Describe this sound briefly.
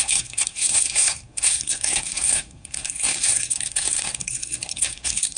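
A plastic wrapper being crinkled and torn open to free a stirring straw.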